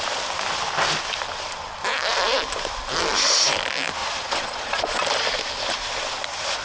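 Supplies being rummaged through and handled: rustling, small knocks and clicks, with two longer scraping sounds about two and three and a half seconds in, the second the loudest.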